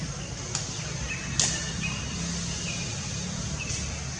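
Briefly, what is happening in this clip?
Outdoor ambience: a steady high-pitched hiss, with a few short chirps scattered through and two sharp clicks.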